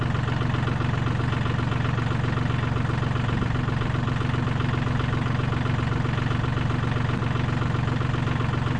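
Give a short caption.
Compact tractor's diesel engine running at a steady, even speed, heard close up from the operator's seat beside the upright exhaust stack.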